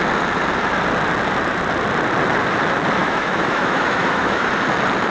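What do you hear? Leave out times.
Steady rushing wind noise: air streaming over the wing-mounted keychain camera's microphone as an electric RC glider glides in low to land.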